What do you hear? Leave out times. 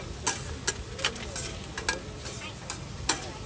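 Wide metal spatulas scraping and clacking across a large iron griddle.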